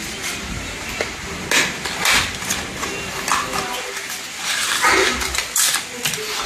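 Hands handling a small plastic vape device and its box: a few sharp clicks, the two loudest about two seconds in and half a second apart, with soft rustling near the end.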